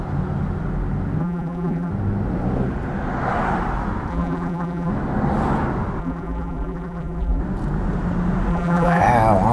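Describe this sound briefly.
Car running at low speed, heard from inside the cabin.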